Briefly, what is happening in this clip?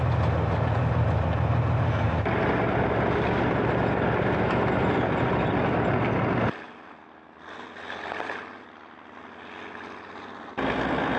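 Heavy military vehicles' engines running steadily.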